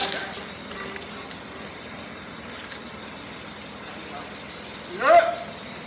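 Outdoor background noise with a sharp knock just after the start. Near the end comes a loud shout that rises in pitch.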